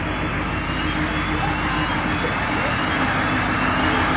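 V/Line Sprinter diesel railcar running as it rolls slowly into the platform, with a steady low engine hum and a rushing noise that grow gradually louder as it approaches.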